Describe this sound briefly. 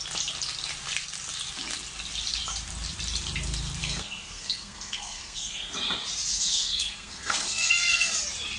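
Chicken pieces deep-frying in hot oil in a steel kadai, a steady sizzling hiss.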